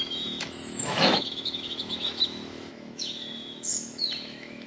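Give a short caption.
Wild birds calling in forest.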